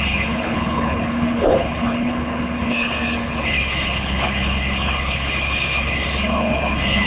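Long-reach excavator's diesel engine running steadily as it works on a pontoon, with faint, wavering high-pitched squeals over the low hum. A single sharp click about one and a half seconds in.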